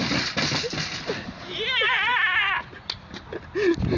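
A shopping cart rattling as it is rolled over wooden boardwalk planks, fading out after about a second and a half. About two seconds in, a person gives a high, wavering cry lasting roughly a second.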